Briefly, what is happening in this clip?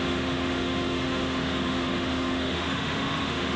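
A ZLCONN 22-ton horizontal directional drilling rig running under load: its diesel power unit and hydraulics make a steady drone. A pair of steady tones in it shift a little in pitch several times as the drilling load changes.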